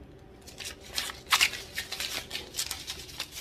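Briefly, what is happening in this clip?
Artificial plant stems being handled and shaken: plastic leaves rustling and crinkling, and cardboard hang tags flicking, as scattered short rustles and clicks.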